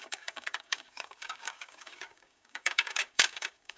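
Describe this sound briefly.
Handling noise.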